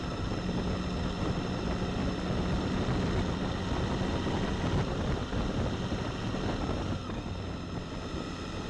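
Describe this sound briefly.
Riding sound recorded on a Honda Gold Wing touring motorcycle: steady engine drone at cruising speed under continuous wind rush.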